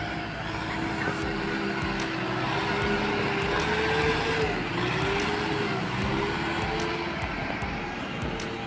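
Farm tractor engines running under heavy load in deep mud, the engine note rising and dipping around the middle as a tractor works through the flooded field.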